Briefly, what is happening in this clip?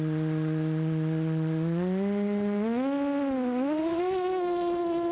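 Quadcopter's Cobra 2208 2000kv brushless motors and propellers spinning up suddenly from silence into a steady whine.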